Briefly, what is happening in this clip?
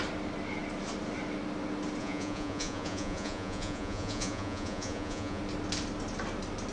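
Kitchen knife tapping irregularly on a wooden cutting board as food is chopped.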